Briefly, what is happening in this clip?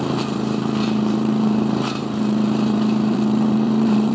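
Scag Giant Vac truck-loader leaf vacuum running steadily, its 18 hp Briggs & Stratton Vanguard V-twin engine and fan sucking leaves through the 10-inch hose with a rush of air. The engine note wavers slightly now and then.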